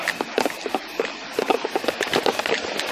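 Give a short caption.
Footsteps and the knocking and rubbing of gear against a body-worn camera as an officer walks, making irregular clicks and knocks.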